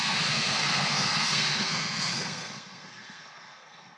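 Airplane engine noise as an aircraft flies by: it starts suddenly, stays loud for about two and a half seconds, then fades away.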